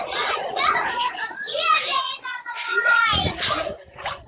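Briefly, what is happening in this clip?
Young children's voices chattering and calling out over one another.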